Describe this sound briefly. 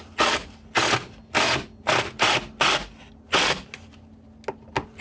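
Power drill driving screws into a wooden crate, run in a string of short, irregular trigger bursts.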